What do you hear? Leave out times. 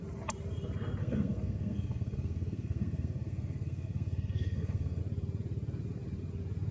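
Twin-engine jet airliner climbing away after takeoff.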